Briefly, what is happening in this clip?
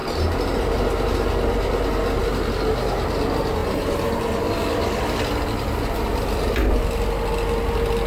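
Old Fasco ceiling exhaust fan running, with a steady hum and a rattle; it is slightly squeaky and very rattly.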